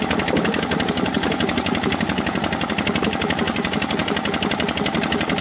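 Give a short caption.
Gravel and water slurry pouring from a pipe through a screen into a steel dump-truck bed, a steady rapid rattling clatter, with an engine running underneath.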